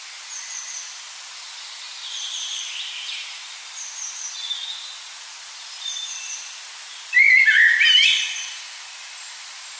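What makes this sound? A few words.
songbird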